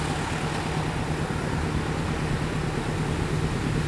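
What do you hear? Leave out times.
Diesel-electric locomotive approaching along the track. Its engine drone grows steadily louder as it draws nearer.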